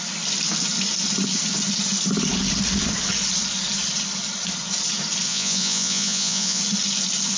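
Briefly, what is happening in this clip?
Kitchen tap running steadily into a stainless steel sink as salmon fillets are rinsed under the stream, water splashing off the fish and the sink bowl.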